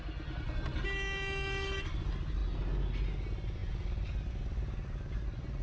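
Engine and road rumble heard from inside a small vehicle's cab while driving, with a horn honking once for about a second, about a second in.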